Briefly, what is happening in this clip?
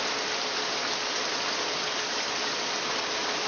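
Cone six-spindle automatic lathe running, cutting parts off bar stock under a flood of cutting oil. It makes a steady, dense machine noise with a steady tone running through it, and the coolant splashes over the tooling.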